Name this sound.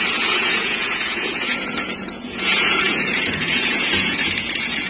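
pouring peas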